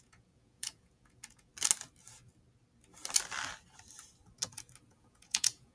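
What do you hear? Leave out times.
Hands rolling and pressing a sheet of honeycomb beeswax on a wooden table.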